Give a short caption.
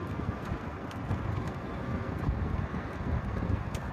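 Golf cart driving along a gravel road: a steady rumble of motor and tyres rolling on gravel, with scattered small clicks.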